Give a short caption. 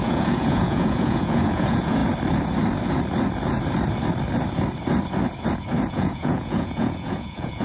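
Handheld gas torch flame running steadily, heating heat-shrink tubing over a pump-wire splice.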